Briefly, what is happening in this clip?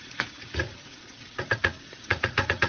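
Fried eggs sizzling in oil in a nonstick frying pan.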